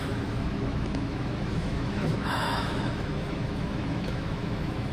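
A person's single heavy breath out about two and a half seconds in, over a steady low room hum.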